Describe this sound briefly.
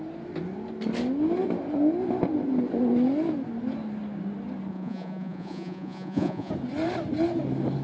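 Drift cars revving up and down again and again while sliding round the track.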